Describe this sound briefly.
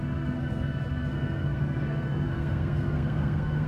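Boeing 737-700's CFM56-7B jet engines at low power, heard inside the passenger cabin.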